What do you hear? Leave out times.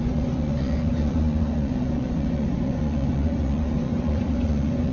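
Steady mechanical drone of running machinery, a constant low hum with a fixed pitch, and a few faint scuffs now and then.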